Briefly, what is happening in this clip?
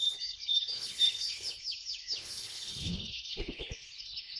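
Small birds chirping and trilling in repeated high bursts, over a run of short, sharp scrapes of a small metal palette knife digging into sand.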